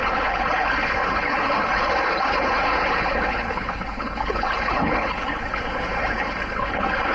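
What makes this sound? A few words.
waves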